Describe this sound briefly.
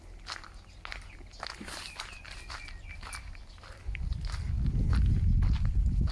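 Footsteps on gravel: a series of light crunches as someone walks.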